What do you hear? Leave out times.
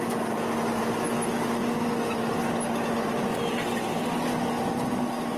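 Massey Ferguson 445 tractor's diesel engine running steadily.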